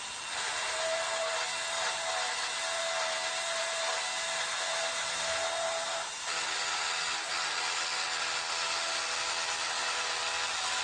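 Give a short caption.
ORS 115 orbital pipe cutting machine for stainless tube running, its electric drive motor giving a steady power-tool whine.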